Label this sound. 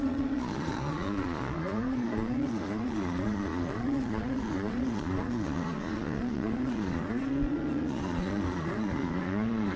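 snowmobile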